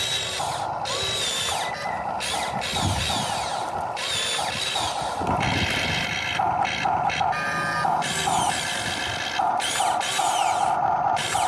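Huina 1592 RC excavator's electric gear motors whirring in repeated short spurts, starting and stopping as the boom, arm and bucket move. A single knock about two and a half seconds in.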